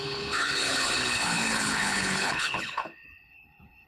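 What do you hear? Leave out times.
Circular saw spinning up.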